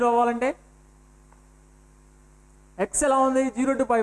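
Steady low electrical mains hum, heard on its own for about two seconds between a man's speech at the start and near the end.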